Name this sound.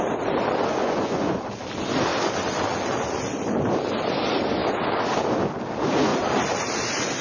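skiing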